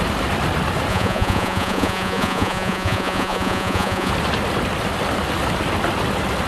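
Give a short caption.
Shallow water rushing and splashing steadily down a narrow channel.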